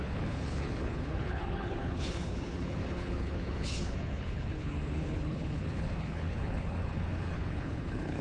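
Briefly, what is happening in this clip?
Vehicle on the move: a steady, loud rumble of engine and road noise.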